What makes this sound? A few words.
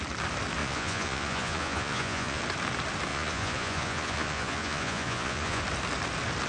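rain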